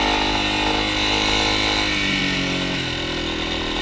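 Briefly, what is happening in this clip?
Yamaha XT250's single-cylinder four-stroke engine running steadily under way.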